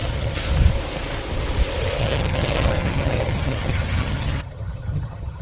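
Jet airliner (an Airbus A320neo) on a wet runway in rain: a steady hiss of engine and spray that swells a little in the middle, with wind gusting on the microphone. The hiss cuts off abruptly about three-quarters of the way through, leaving low wind rumble and a faint, steady high tone.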